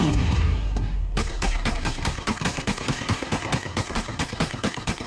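One heavy rifle shot with a long ringing tail. After a short gap comes a long, even string of rapid gunshots, about seven a second, from a drum-fed long gun fired in quick succession, stopping near the end.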